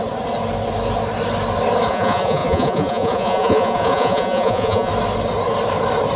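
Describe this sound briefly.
A rebuilt Bulleid Battle of Britain class steam locomotive, 34052, stands hissing steam steadily.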